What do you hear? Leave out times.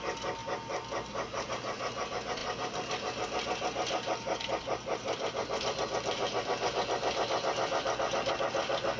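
Battery-powered toy train running on its plastic track: a fast, even chugging rhythm over a steady motor hum.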